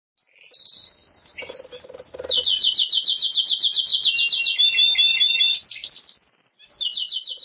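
Birdsong: high, rapid trills of evenly repeated chirping notes, with two birds overlapping at times.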